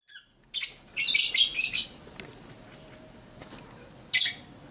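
Birds chirping: a cluster of short, high chirps about a second in, then another brief burst near the end.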